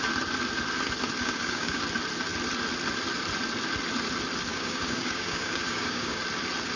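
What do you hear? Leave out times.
Countertop blender running at full speed with a steady whine, blending frozen pomegranate seeds and ice into juice.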